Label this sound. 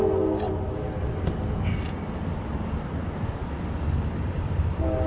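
train horn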